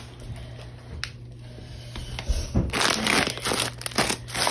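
Plastic snack packets crinkling as a hand moves and rearranges them. After a quiet start with a single click, a busy run of crinkling begins about three seconds in.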